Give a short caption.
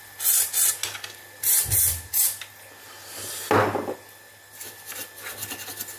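Rapid scraping strokes in short runs, by hand, against the corroded battery contacts of a wireless microphone as they are cleaned.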